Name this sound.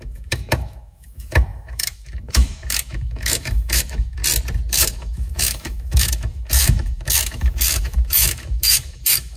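ratcheting screwdriver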